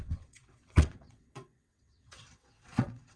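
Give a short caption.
A UPS's sealed lead-acid battery pack, a pair of 12 V batteries, being set down on a workbench, with the plastic casing being handled.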